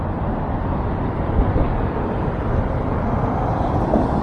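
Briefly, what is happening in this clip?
Road traffic noise.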